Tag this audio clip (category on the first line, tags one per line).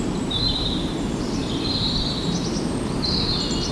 Soundscapes > Nature
sound-installation
field-recording
phenological-recording
weather-data
nature
modified-soundscape
alice-holt-forest
data-to-sound
Dendrophone
artistic-intervention
natural-soundscape
raspberry-pi
soundscape